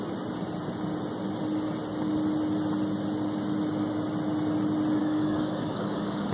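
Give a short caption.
Steady woodland ambience.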